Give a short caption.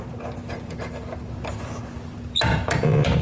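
Small plastic clicks and handling of a 10x32 DIN-rail fuse holder being loaded with a fuse.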